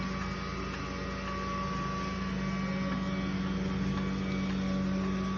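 A motor running at a steady, unchanging speed, giving an even low hum.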